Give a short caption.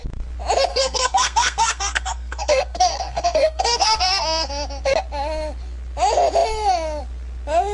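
A baby's squealing, giggling laughter in quick rising-and-falling bursts, over a steady low hum.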